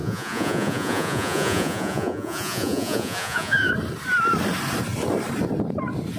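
Surf washing against a rocky reef shore, with wind buffeting the microphone. A couple of short, faint high squeaks come about three and a half and four and a half seconds in.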